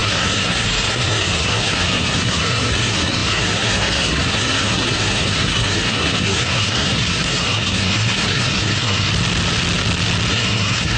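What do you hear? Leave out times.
Toyota MR-S's 1ZZ-FED 1.8-litre four-cylinder engine, stock intake and exhaust, running hard at high revs, heard from the open cockpit under loud wind rush.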